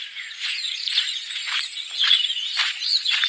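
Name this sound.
birds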